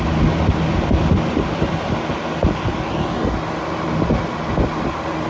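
A 1981 Lakewood P-223 20-inch box fan running at speed: a steady hum, with its airflow buffeting the microphone in irregular low thumps.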